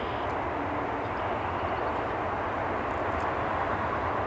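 Double-stack container cars of a freight train rolling past: a steady rumble of steel wheels on the rails.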